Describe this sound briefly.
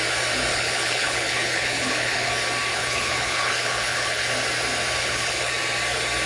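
Small handheld hair dryer running steadily, an even rushing blow with a faint steady whine, drying a fresh watercolor wash on a sketchbook page.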